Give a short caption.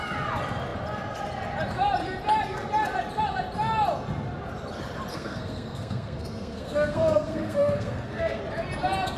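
Live basketball play in a large gym: the ball dribbling on the court floor and sneakers squeaking in short chirps, over players' and spectators' voices, all echoing in the hall.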